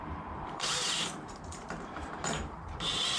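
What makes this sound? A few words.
drill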